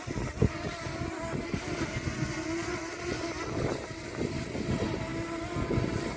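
DJI Mini 2 quadcopter hovering, its propellers giving a steady buzzing hum, with gusty wind rumbling on the microphone.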